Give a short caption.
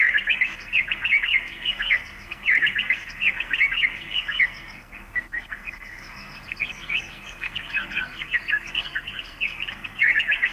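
Small birds chirping, a dense run of many short, rapid chirps that thins briefly a couple of times.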